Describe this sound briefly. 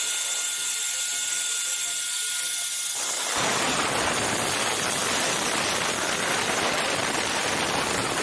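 A zipline trolley's pulleys run along the steel cable with a steady whir, under heavy wind rush on the pole-mounted camera's microphone as the rider speeds along.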